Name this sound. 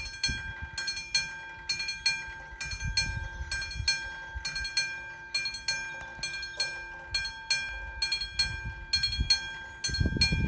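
crossing bell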